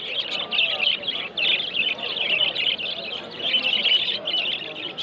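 Many caged songbirds chirping and singing at once in a dense, continuous chorus, with a faint murmur of voices beneath.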